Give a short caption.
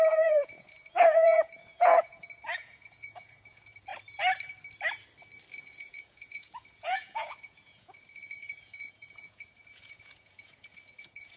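Beagles baying as they work a scent: a run of short repeated barks.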